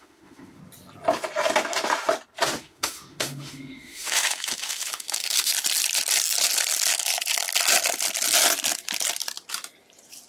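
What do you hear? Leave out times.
Bowman baseball card packs being ripped open, their wrappers tearing and crinkling in four long bouts with short pauses between.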